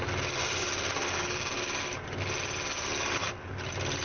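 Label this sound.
power tool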